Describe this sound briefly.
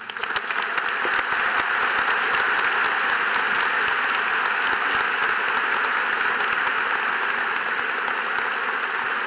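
A large audience applauding steadily.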